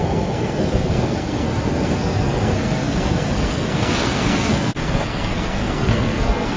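Whitewater river rapids rushing close by, a steady loud wash of water with a heavy low rumble on the microphone. A brief break about five seconds in, where the footage is cut.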